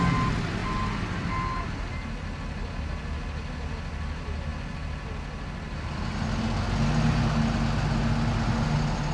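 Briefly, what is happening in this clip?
Wheel loader's diesel engine running and revving, its pitch rising and falling, while its reversing alarm beeps steadily.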